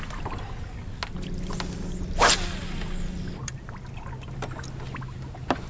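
Water splashing beside a fishing boat as a hooked smallmouth bass is fought, with scattered clicks, over the steady low hum of a boat motor. One louder splash comes about two seconds in.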